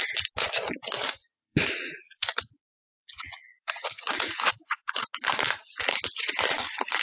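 A Pokémon card mystery pack's wrapper being torn open and crinkled by hand: a run of sharp crackles, with a short pause about two and a half seconds in.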